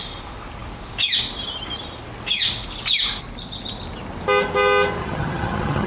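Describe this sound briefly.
Small birds chirping in quick bursts of high twitters.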